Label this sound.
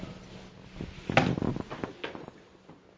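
dishes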